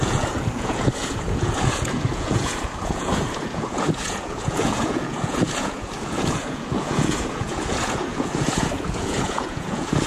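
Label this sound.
water splashing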